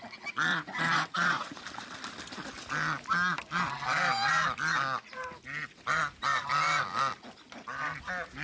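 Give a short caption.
A flock of domestic African geese honking over and over, many calls overlapping almost without pause.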